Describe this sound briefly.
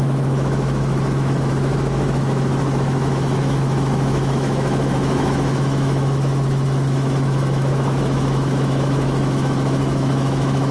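Small helicopter's engine and rotor running steadily, heard from inside the cockpit: a constant low hum over a spread of engine noise, while it hover-taxis below effective translational lift.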